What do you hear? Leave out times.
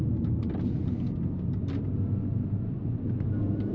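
Mini John Cooper Works GP (R53) supercharged 1.6-litre four-cylinder engine pulling steadily on the road.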